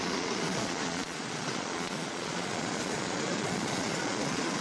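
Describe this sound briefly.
Passenger train running along the line, heard from aboard: a steady rumble of wheels on rail with rushing noise.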